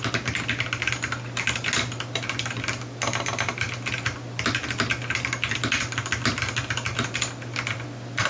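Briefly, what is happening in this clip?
Fast, continuous typing on a wooden-cased TADA68 mechanical keyboard with lubed Gateron Ink Black linear switches on a steel plate, a dense run of key strokes, picked up by the camera's own microphone.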